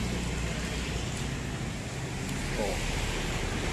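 Steady hiss of rain with a low hum underneath.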